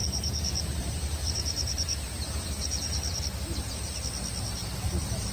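Insects chirping in short trills of rapid high pulses, repeated every second or so, over a steady low background rumble.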